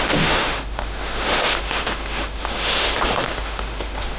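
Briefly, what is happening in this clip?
Hand-work noise as a rocker cover is fitted onto a Classic Mini A-series cylinder head.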